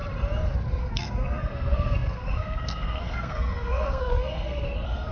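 Whine of a Tamiya TT02 radio-controlled car's electric motor and gears, rising and falling in pitch as the throttle is worked on and off through figure-of-eight turns.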